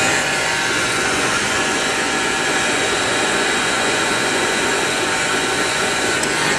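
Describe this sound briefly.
Bosch PHG 630 DCE heat gun running on its slow fan setting: a steady blowing rush with a faint motor whine.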